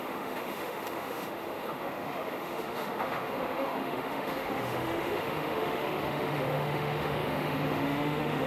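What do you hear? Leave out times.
Diesel railcar pulling away from a station, heard from inside the passenger car: the engine runs under load while a whine rises slowly and steadily in pitch as the train gains speed.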